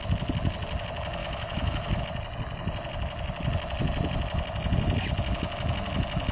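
Battery-operated toy submachine gun running its automatic-fire effect: a steady, rapidly pulsing mechanical buzz that cuts off near the end.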